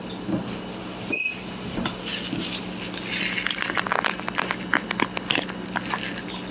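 Household clatter: a short squeak about a second in, then a quick run of sharp clicks and knocks in the middle.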